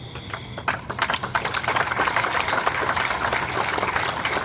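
Audience applauding: a few scattered claps about a second in build quickly into steady clapping.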